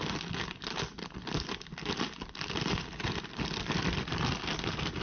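Clear plastic bag crinkling and rustling as it is pulled open and worked off a helicopter canopy, an irregular run of crackles throughout.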